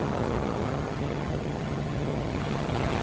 Sound of the waves
Zoom H6 MS+ Rode NT4